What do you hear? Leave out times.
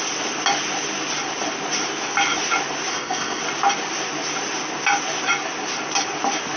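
Wooden spatula stirring and tossing curry leaves as they dry-roast without oil in a nonstick kadai: light scraping with several sharp taps of the spatula against the pan, over a faint steady hiss.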